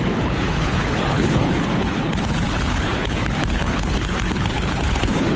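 Fireworks bursting on a ceremonial cart: a dense, continuous crackle of rapid bangs and pops.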